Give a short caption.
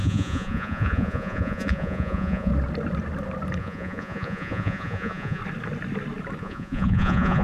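Scuba diver's breathing heard underwater.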